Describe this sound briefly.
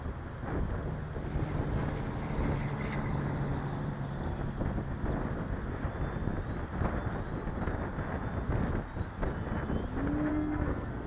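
Gusty wind buffeting the microphone, with the faint whine of a small RC model airplane's motor rising and falling in pitch as the plane flies past.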